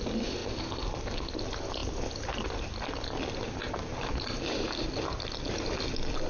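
Close-up chewing and biting of fried potato wedges: many small, soft crunches and wet mouth clicks, a little louder near the end.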